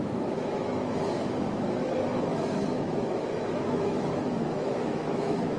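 Machinery of a charcoal carbonization line running, the screw feeder and furnace drive: a loud, steady mechanical rumble with a faint hiss that comes back about every second and a half.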